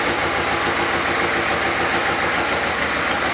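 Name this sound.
motorcycle engine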